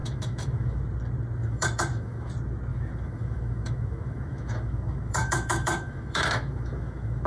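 Metal measuring spoon clicking and tapping against a tin of cocoa and a saucepan while cocoa powder is scooped out: a pair of light clicks about one and a half seconds in, a quick run of four a little past five seconds, then a short scrape, over a low steady hum.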